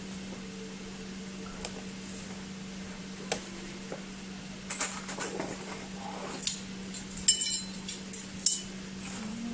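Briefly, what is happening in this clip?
Kitchen dishes and utensils clinking.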